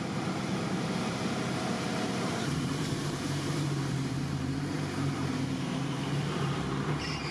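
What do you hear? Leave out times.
Off-road vehicle's engine running as it drives through a flooded, muddy track, water sloshing around it, heard from the cabin.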